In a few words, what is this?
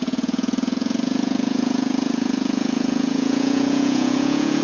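ATV engine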